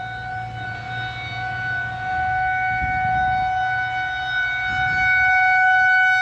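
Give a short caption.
Federal Signal 2001-SRNB outdoor warning siren finishing its wind-up.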